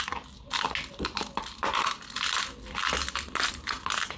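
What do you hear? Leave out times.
Close-up crunching of dry clay chunks being bitten and chewed.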